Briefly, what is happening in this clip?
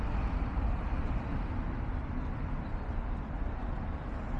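Busy city road traffic: cars and a bus passing, giving a steady low rumble of engines and tyres.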